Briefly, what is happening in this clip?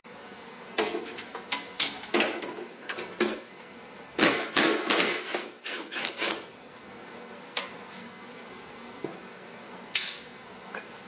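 Workshop tool clatter: irregular sharp metallic clicks and clanks of sockets and a cordless impact wrench being handled while the rear shock mounts of a motorcycle are unbolted.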